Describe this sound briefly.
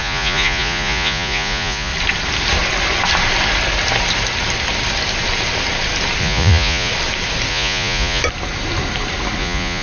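Chicken skewers deep-frying in hot oil: continuous sizzling and crackling of bubbling oil.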